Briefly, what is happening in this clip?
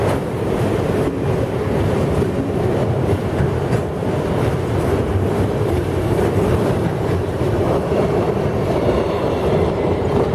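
Freight train of autorack cars rolling past close by: a steady rumble and rattle of steel wheels on the rails, with a continuous droning hum and light clicking of wheels over the rail joints.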